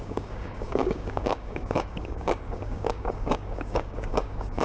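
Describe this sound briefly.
Close-miked biting and chewing of a frozen ice cream bar.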